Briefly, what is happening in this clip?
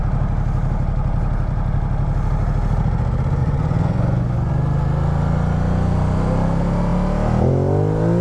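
Ducati Multistrada 1200's 1198 cc Testastretta DVT L-twin engine running under way in town traffic, with wind rush over the bike. The engine note holds fairly steady for most of the time.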